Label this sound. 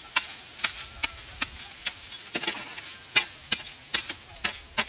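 knocking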